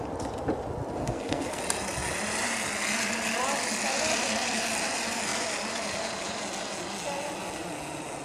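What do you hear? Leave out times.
Distant, indistinct voices with scattered light clicks.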